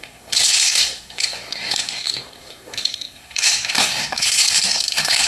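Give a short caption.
Plastic gears of a Hasbro Downspin game clicking and ratcheting as the key turns them, with small plastic tokens rattling through the gears and dropping.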